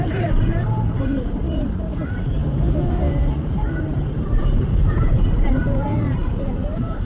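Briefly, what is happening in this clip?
Indistinct talking inside a moving car, over the steady low rumble of the car's engine and tyres heard from inside the cabin.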